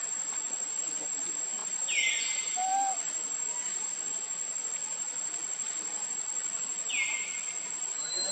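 A steady high insect whine and chirring, over which a bird gives loud calls that sweep down in pitch, twice, then a longer falling glide near the end. A short, fainter call is heard about three seconds in.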